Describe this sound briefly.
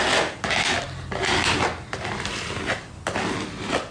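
A painting spatula scraping thick paint across a rough, textured board in a dozen or so short rasping strokes, pushing the paint into the texture.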